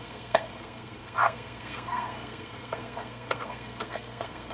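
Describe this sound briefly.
Steak strips sizzling in a frying pan while a plastic spoon stirs them, with irregular sharp taps and scrapes of the spoon against the pan. The meat is browning.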